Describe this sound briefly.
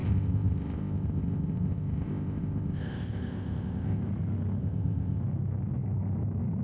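Film soundtrack of a loud, steady low rumbling drone.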